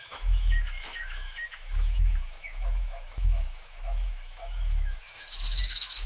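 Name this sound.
birds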